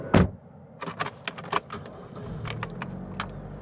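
A car door slams shut, then keys jangle and click, and a car engine starts and runs at a low, steady idle, as the taxi gets under way.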